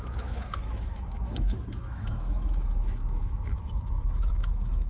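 Steady low rumble of a car heard from inside the cabin, with scattered light clicks and taps over it.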